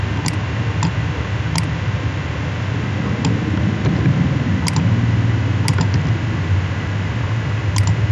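Computer mouse clicking: about five sharp clicks spread irregularly through the stretch, with a few fainter ones between, over a low steady hum.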